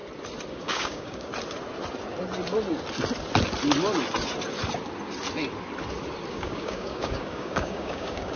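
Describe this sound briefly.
Footsteps going down a steep dirt trail strewn with dry leaf litter: irregular crunching and scuffing steps.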